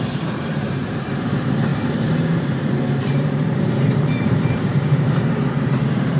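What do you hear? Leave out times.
Holden Commodore SS V8 with an aftermarket Borla exhaust, driving along and heard from inside the car: a steady low engine and exhaust drone under road noise.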